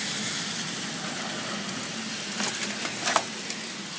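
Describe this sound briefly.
Steady rain falling, with rolling thunder.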